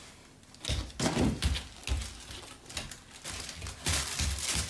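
A run of soft, irregular knocks and thumps, starting about a second in, from small children moving about and handling things on a foam floor mat.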